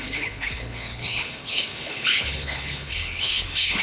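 Parrots squawking: a run of harsh, high-pitched calls repeating every half second or so, loudest near the end.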